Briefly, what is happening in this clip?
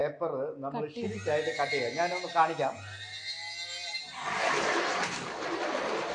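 Electric motor of a paper bag making machine, first a low steady hum.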